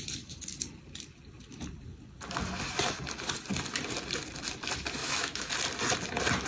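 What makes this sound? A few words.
burger wrapper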